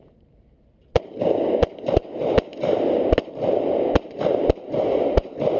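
Semi-automatic pistol gunfire: about eight sharp shots at uneven spacing, starting about a second in and running to the end. A loud rushing noise fills the gaps between the shots.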